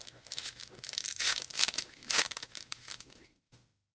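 Trading card pack wrapper being torn open and crinkled by hand: a run of uneven crackles, loudest in the middle.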